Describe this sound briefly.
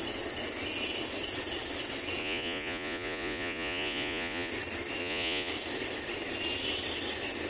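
Steady, high-pitched chorus of insects shrilling without pause.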